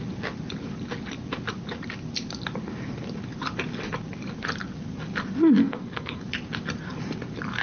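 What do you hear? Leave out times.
A person chewing a mouthful of Impossible burger, close to the microphone: many small wet clicks of chewing.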